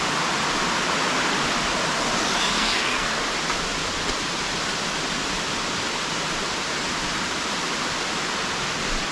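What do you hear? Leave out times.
Waterfall.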